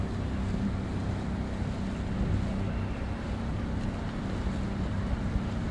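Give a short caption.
Outboard motor of a small launch running steadily at low speed.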